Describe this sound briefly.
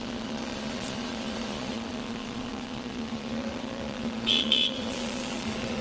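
Volvo EC 300E excavator's diesel engine and hydraulics working steadily under load as it digs and swings soil over to a dump truck.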